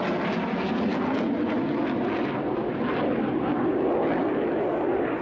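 A Panavia Tornado's two RB199 turbofan engines in flight: loud, rough jet noise with a crackle, growing duller near the end.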